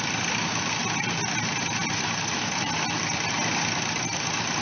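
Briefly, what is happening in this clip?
Engines of a concrete mixer and a piling winch rig running steadily while a bored pile is concreted through a tremie funnel.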